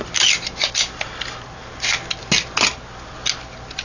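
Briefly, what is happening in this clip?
Handling of Glock pistols and parts on a tabletop: scattered light clicks and clatter of metal and polymer.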